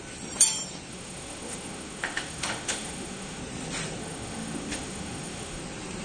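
Hand tools clinking against the metal tubular crash bar as it is bolted to the motorcycle's lower frame: two sharp metallic clinks, one at the start and one about half a second in, then a few fainter taps and clicks.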